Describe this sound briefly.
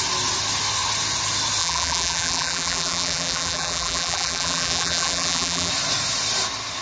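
Sawmill band saw cutting through a log: a loud, steady hissing rasp over the low hum of the machine's drive.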